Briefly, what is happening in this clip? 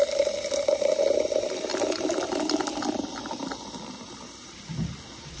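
Ice cubes dropped into a glass jar, a few sharp clinks on the glass.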